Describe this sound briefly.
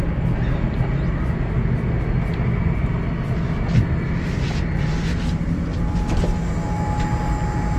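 Albin 28TE's inboard diesel engine running slowly at low speed, a steady low hum.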